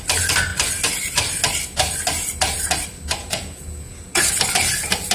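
Steel spoon stirring ground rice cooking in water in a stainless steel pot, clinking and scraping against the pan several times a second, with a short pause just past the middle.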